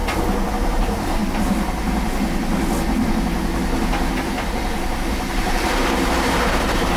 grafing station, inside arriving train
recorded june 6, 2008. - project: "hasenbrot - a private sound diary"
Grafing, Germany